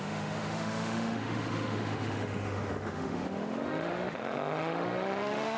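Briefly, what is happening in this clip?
A car engine accelerating.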